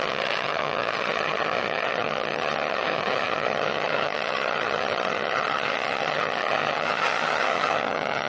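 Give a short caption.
AV-8B Harrier's Pegasus turbofan running at high power as the jet hovers in a vertical landing: a loud, steady jet noise that swells slightly now and then.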